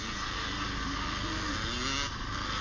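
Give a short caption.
Vintage motocross bike engine recorded from on board, revving hard with rising pitch as it pulls through the gears, over heavy low rumble.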